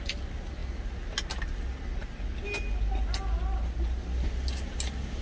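Steady low hum of an idling truck engine, heard inside the cab, with a few sharp clicks scattered through it.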